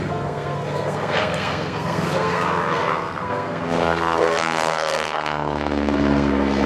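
Stearman PT-17 biplane's seven-cylinder radial engine and propeller droning in flight, the pitch dropping clearly in the second half as the plane passes by.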